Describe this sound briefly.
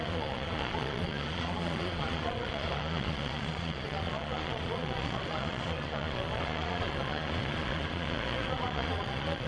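Loud, steady railway-station platform noise around a standing EF510 electric locomotive: an even rushing hum from the locomotive and station.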